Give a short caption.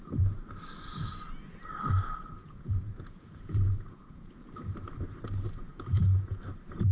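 Small waves slapping against the hull of an inflatable stand-up paddleboard: irregular soft low knocks.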